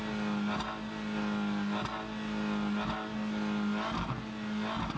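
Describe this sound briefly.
Abarth 595C Competizione's 1.4-litre turbocharged four-cylinder revved while parked, heard through its Record Monza quad-pipe exhaust with the exhaust valves open.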